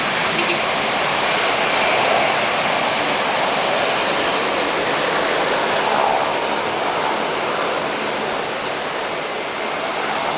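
Air France Boeing 747-300's four jet engines at takeoff thrust on the takeoff roll, a steady rushing roar that eases slightly near the end as the jet pulls away.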